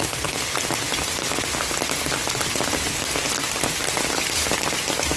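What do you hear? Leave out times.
Steady rain falling, a dense even hiss with many separate drops ticking sharply close by.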